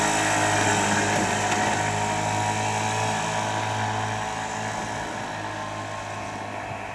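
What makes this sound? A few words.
engine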